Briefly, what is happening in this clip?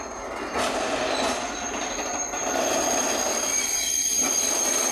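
Freight train wagons rolling past with wheels clattering over the rails.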